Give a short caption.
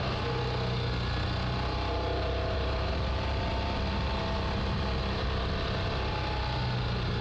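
Ural Gear Up sidecar motorcycle's air-cooled boxer-twin engine running steadily on the move, heard from on board.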